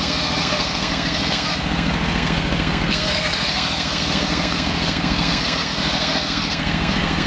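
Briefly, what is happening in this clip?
Large table-mounted circular saw ripping a wooden plank into strips.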